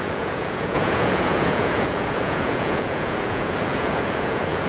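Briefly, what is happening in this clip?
The Horseshoe Falls at Niagara Falls.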